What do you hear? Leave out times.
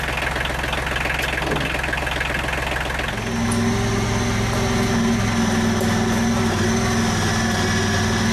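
Red farm tractor's engine idling steadily with its front loader raised, with a few sharp knocks as wooden risers are set into the loader bucket.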